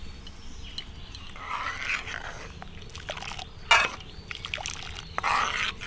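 A steel ladle stirring ground coconut into milk in an aluminium pot, with several short bursts of scraping and sloshing over a steady low rumble.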